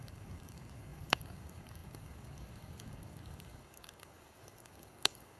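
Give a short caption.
Wood campfire crackling, with sharp pops at irregular intervals.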